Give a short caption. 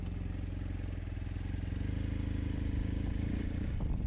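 Motorcycle engine running at changing revs while riding a rough dirt track, almost drowned by heavy wind noise on the microphone, with irregular knocks and clatter from the bumps.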